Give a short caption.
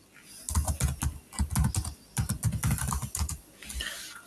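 Typing on a computer keyboard: two quick runs of key clicks.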